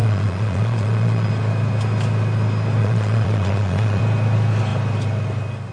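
Engine of a side-by-side utility vehicle running steadily at cruising speed, heard from the driver's seat as a loud, even low drone; it fades out near the end.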